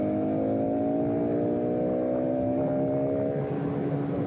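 Bajaj Pulsar RS200's single-cylinder engine pulling in gear from about 4000 rpm, its note rising steadily in pitch for about four seconds, then easing and blurring into road and wind noise near the end. A clean, knock-free pull from low revs.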